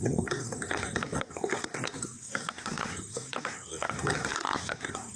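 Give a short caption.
Footsteps and rustling through wet, flattened rice plants, with many small clicks and knocks.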